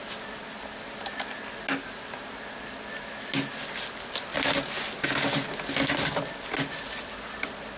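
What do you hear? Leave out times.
Amazon Fire HD 10 tablet being pried open along its edge with a thin plastic opening pick: irregular sharp clicks as the case's plastic tabs release, with short scrapes of the pick in the seam between them.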